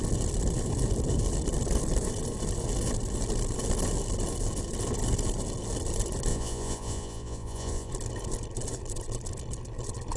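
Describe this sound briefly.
Engine of a vehicle running steadily as it travels a rough dirt forest track, heard through a small onboard camera.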